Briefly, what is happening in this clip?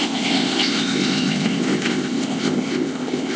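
Long-distance passenger train's coaches rolling past on the track: a steady, loud rumble of steel wheels on rails.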